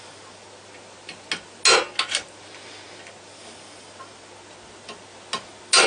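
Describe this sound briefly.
Automatic centre punch snapping as it fires against a steel bar to mark drilling spots.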